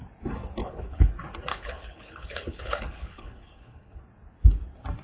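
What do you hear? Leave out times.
Foil-wrapped trading-card packs being handled and torn open: irregular bursts of crinkling and tearing with small clicks, and a few thumps.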